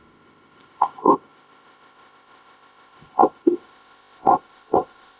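Cooking utensil knocking against a pan as chicken and vegetables are stirred together: about six short, separate clacks.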